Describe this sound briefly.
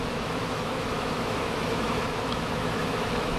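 Honey bees buzzing in a dense cloud around a hive box, a steady hum that grows slightly louder: a displaced colony whose bees are airborne and settling into the new box.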